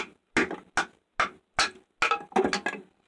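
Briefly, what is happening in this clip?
Batoning.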